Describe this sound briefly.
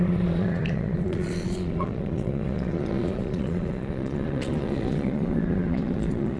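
Close-up eating sounds of a man chewing fried turmeric rice (bhat bhaja) eaten by hand, with wet mouth clicks and smacks and his fingers gathering rice on a steel plate. A steady low hum runs underneath.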